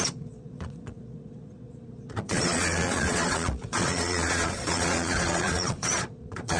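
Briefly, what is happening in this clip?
Cordless drill cutting a hole through a diamond-plate metal trailer wall with a Unibit step drill bit.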